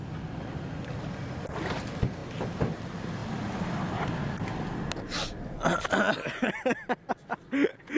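Pickup truck engine running steadily, with laughing voices over it for the last two seconds or so.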